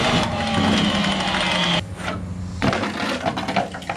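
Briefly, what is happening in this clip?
Angle grinder with a cut-off wheel winding down in a slowly falling whine while rusted sheet metal is wrenched loose.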